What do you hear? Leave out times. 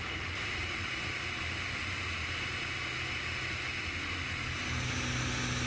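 The Extra 300L's six-cylinder Lycoming engine and propeller running under power, heard from a wing-mounted camera with wind rushing past.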